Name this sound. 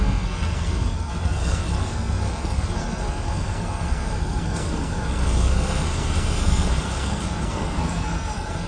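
bus engine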